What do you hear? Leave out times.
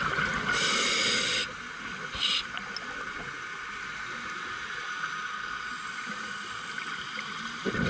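Scuba diver breathing through an open-circuit regulator underwater.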